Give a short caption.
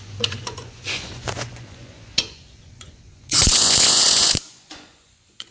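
Welder laying three short tack welds: three bursts of arc crackle.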